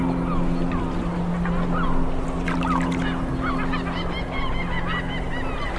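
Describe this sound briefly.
A flock of birds calling: many short, overlapping calls, with a steady low drone underneath.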